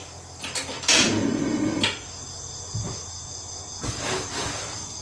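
Sharp clicks from a steel wok being handled on a gas stove: one right at the start and a louder one about a second in, followed by about a second of noise. Crickets chirp faintly and steadily throughout.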